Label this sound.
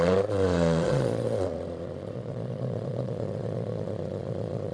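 car exhaust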